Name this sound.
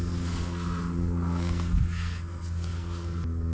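trolling motor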